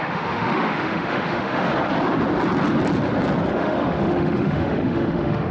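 Loud, steady jet engine noise from four Blue Angels F/A-18 Hornets flying past in diamond formation, swelling a little in the middle and easing off near the end.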